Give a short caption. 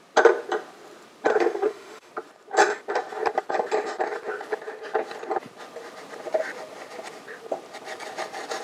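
A hand file rasping in repeated back-and-forth strokes, in runs broken by short pauses.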